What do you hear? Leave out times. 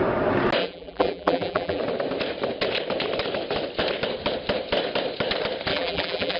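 Gunfire from a ship's deck.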